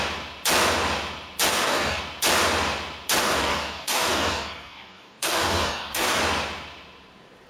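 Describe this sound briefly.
A Beretta 92FS 9mm pistol fired in slow, steady succession.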